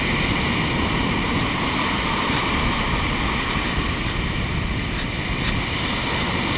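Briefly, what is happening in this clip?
Steady rush of surf breaking and washing up the shore, with wind noise on the microphone.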